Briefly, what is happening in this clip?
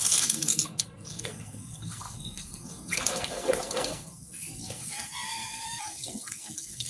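Tap water running into a stainless steel sink while metal pots, a pan and spoons are rinsed, with frequent clatters and knocks of the dishware against the sink and each other.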